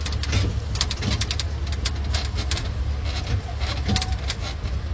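Road-going land train on the move, heard from its open carriage: a steady low rumble from the running train, with frequent rattles and knocks from the carriage.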